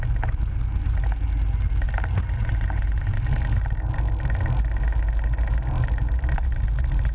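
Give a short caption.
Wind rumbling over the microphone of a GoPro on a bicycle's handlebar mount while riding, with tyre rumble and small knocks and rattles from bumps coming through the mount.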